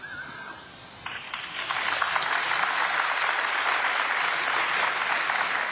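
Audience applauding in a large hall. It starts about a second in, swells quickly and then keeps up steadily.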